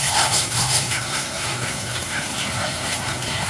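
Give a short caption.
A spatula stirring fried potatoes in spiced curry masala with beaten curd in a nonstick kadai, with a soft steady sizzle underneath.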